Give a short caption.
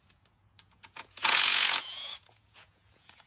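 Cordless power tool spinning out the timing cover's 10 mm bolts in short runs.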